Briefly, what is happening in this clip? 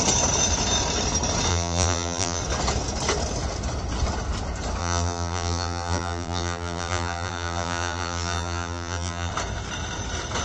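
Bord na Móna narrow-gauge peat wagons rolling past on the track, a steady rumble with rapid irregular clicks and clatter from the wheels. It grows quieter as the train draws away.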